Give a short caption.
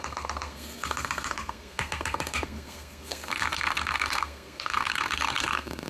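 Typing on a custom 60% mechanical keyboard: lubed Gateron Hippo switches on a brass plate in a resin case, with PBT keycaps.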